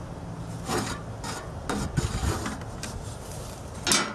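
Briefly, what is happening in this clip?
Plastic front panel of a window air conditioner being worked loose and pulled off: rubbing and scraping of plastic.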